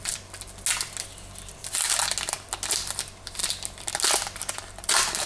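Foil wrapper of a Panini Mosaic trading-card pack crinkling and tearing as it is ripped open by hand, in irregular sharp crackles, the loudest about five seconds in.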